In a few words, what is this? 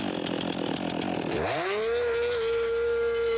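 chainsaw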